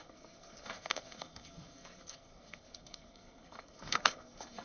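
A hand working flour into a wet dough mixture in a metal bowl while more flour is poured in from a paper bag: soft, irregular rustling and pattering, with a louder burst of rustling about four seconds in.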